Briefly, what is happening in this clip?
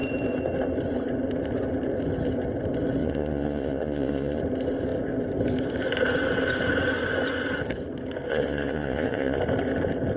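Steady road and wind noise of a bicycle rolling along a street, picked up by a camera mounted on the bike.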